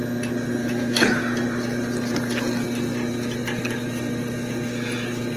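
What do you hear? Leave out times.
Steady, even machinery hum with a low droning pitch.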